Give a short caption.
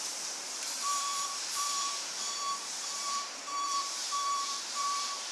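Bendi BE420 electric articulated forklift manoeuvring.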